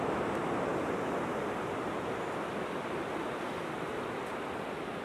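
Steady rushing wash of ocean surf on the beach, easing slightly toward the end.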